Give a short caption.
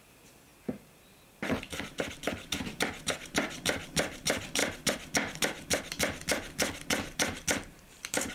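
Kitchen knife slicing garlic cloves on a cutting board.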